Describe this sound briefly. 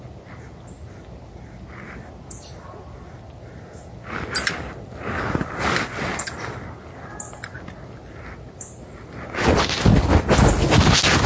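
Handling noise from a phone carried in a pocket.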